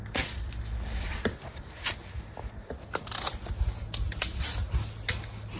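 A single sharp shot from a lever-action BB gun about half a second in, followed by fainter clicks and knocks as the gun is handled.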